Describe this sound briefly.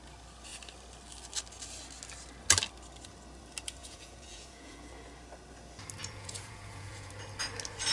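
Scattered small clicks and taps of hands handling a silicone mould and peeling a cast part out of it.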